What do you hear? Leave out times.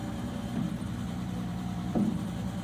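Wheel loader's diesel engine idling steadily, its note changing abruptly a few times.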